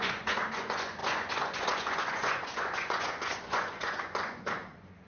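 Audience applauding, a dense patter of many hands clapping that thins out and stops about four and a half seconds in.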